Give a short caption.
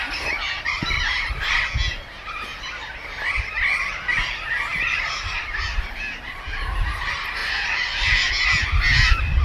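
A flock of birds calling continuously, a dense chorus of goose-like honks and calls, with low rumbling coming and going underneath at times.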